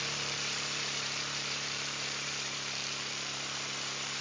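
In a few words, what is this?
model engine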